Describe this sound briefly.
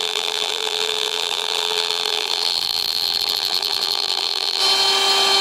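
Compact router with a keyhole bit running at full speed, a steady high whine.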